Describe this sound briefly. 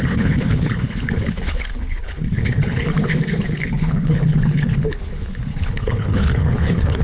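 Scuba diver breathing through a regulator, heard underwater.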